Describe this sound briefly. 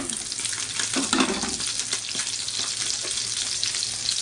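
Sea bass fillets sizzling skin-side down in melted butter in a frying pan, a steady hiss full of fine crackles and small pops.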